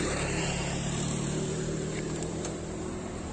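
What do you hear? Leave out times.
Two motor vehicles passing on the road one after the other. Each swells to a peak and fades away.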